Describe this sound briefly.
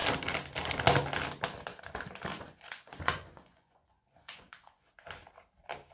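Laundry and a detergent packet being handled at a washing machine.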